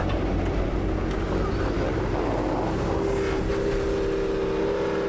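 Off-road SUV engines running as the vehicles crawl slowly up a rocky trail, with a steady engine hum that becomes clearer about three and a half seconds in.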